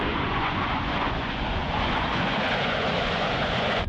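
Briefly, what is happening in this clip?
Jet noise from Blue Angels F/A-18 Super Hornets flying overhead.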